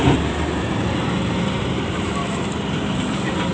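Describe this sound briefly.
Combine harvester's diesel engine running steadily with a deep hum.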